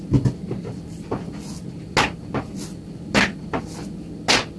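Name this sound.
knocking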